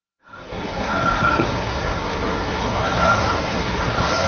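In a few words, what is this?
reversing alarm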